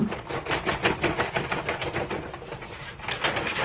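Diamond dust glitter sliding off a tilted sheet of paper and trickling into a small plastic jar: a dense, uneven patter of tiny ticks and scratches.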